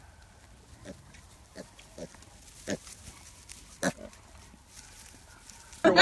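Pigs giving about five short, faint calls spread over a few seconds, the loudest about four seconds in.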